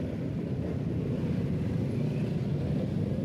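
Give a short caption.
Several motorcycle engines running together as bikes pull away and pass close by one after another, a steady low engine noise.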